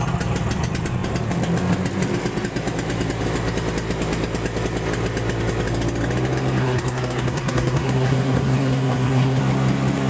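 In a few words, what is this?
snowblower engine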